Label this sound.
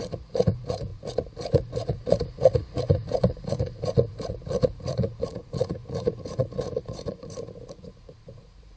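ratchet wrench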